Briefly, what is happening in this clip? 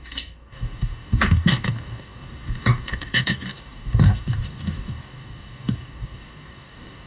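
Poodle biting and crunching a dried, unsalted big-eyed herring (디포리) treat close to the microphone: scattered crisp crunches.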